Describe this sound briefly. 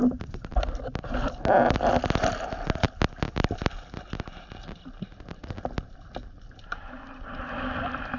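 Underwater sound picked up through an action camera's waterproof housing during a breath-hold dive.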